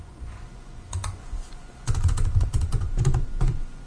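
Computer keyboard typing: a few sharp clicks about a second in, then a quick, irregular run of keystrokes from about halfway through.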